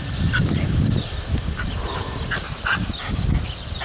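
Small dog whimpering and giving short yips, several brief separate sounds, mixed with a few soft low thumps.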